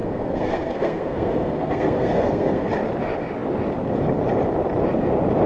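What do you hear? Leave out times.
Wind buffeting the microphone while skiing downhill, mixed with the hiss and scrape of skis running over packed and bumpy snow. A few faint clicks are heard.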